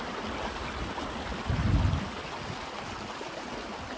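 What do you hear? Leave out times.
Shallow stream running fast over flat rock slabs.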